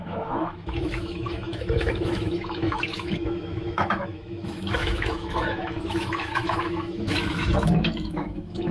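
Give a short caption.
Kitchen tap running into a stainless-steel sink while dishes are rinsed, with clinks and knocks of the dishware against each other and the sink.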